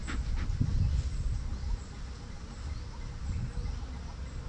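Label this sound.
bee smoker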